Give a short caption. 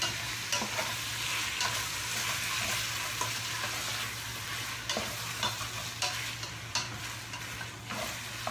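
Diced pork belly frying in a stainless-steel pot of sautéed tomato, garlic and onion, its fat rendering.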